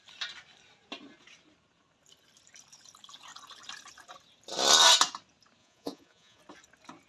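Hot spiced broth poured from a wok into an aluminium pot, splashing over pieces of meat, loudest in a burst about four and a half seconds in. Then a metal spatula clinks several times against the pot.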